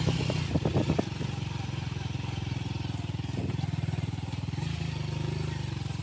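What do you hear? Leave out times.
Motorcycle engine running while riding along a rough dirt track, its level rising and easing with the throttle.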